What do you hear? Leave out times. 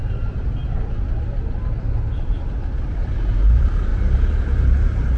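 Street traffic with a heavy dump truck's diesel engine rumbling.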